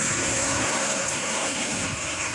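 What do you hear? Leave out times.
Wind on the microphone, with the rustle and crunch of footsteps through dry leaf litter and a few light clicks.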